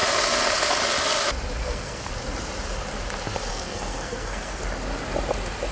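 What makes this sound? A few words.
frying food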